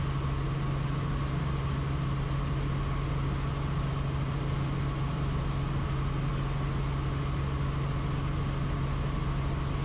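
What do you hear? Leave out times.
Helicopter running steadily, a constant loud drone: a low hum and a higher whine over an even rush of noise.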